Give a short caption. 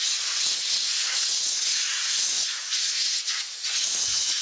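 Compressed air hissing steadily from a blow-gun nozzle, blasting loose dirt out of a 1938 Remington Rand manual typewriter's mechanism.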